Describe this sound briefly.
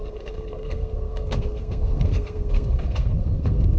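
Lime electric scooter ride.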